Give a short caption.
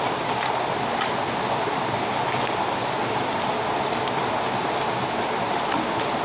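A steady drone of insects in the background.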